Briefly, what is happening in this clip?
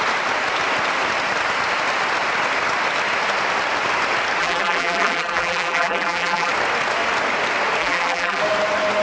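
A large crowd applauding steadily.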